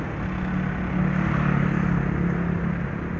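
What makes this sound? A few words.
road traffic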